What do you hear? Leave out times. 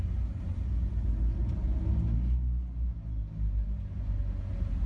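Car engine running, heard from inside the moving car's cabin as a steady low rumble, with the revs rising and falling a few times.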